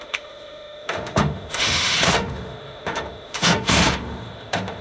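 Cordless impact driver with a nut-runner bit driving sheet-metal screws into a furnace panel, in several short bursts of rattling hammering that start about a second in.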